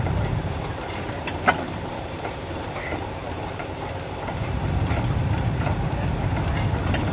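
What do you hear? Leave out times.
Large vintage hit-and-miss stationary gas engine running.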